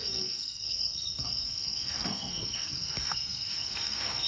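Steady high-pitched chorus of night insects, with a few faint soft knocks.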